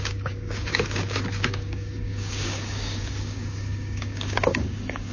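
Small clicks and rustles of knives and wrapping paper being handled in a cardboard box, over a steady low hum.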